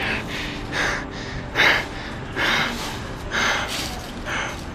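A person breathing heavily in short, sharp breaths, about one a second, the loudest about two seconds in.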